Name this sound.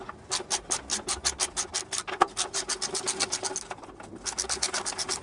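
ratchet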